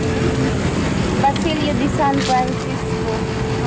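Steady outdoor background hum with a held low tone, and faint voices of people talking about a second and a half to two and a half seconds in.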